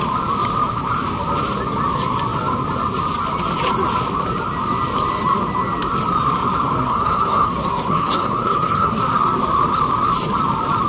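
Many caged zebra doves (perkutut) cooing at once, their calls overlapping into one continuous chorus.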